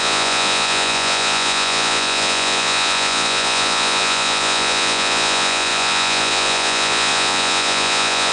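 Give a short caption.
F-35A Lightning II's Pratt & Whitney F135 jet engine running steadily: a loud rushing noise with a high whine.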